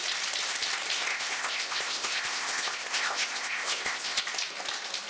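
Audience applauding, the clapping thinning slightly near the end.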